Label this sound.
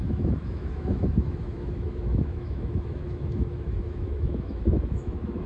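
wind noise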